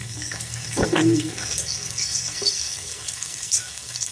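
Beetroot strips and green peas sizzling as they fry in a pan while being stirred with a wooden spatula, with a few light knocks of the spatula against the pan.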